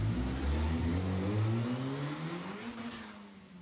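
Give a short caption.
Turbocharged SR20DET four-cylinder engine in a Nissan 300ZX revving hard, climbing in pitch and dropping back several times.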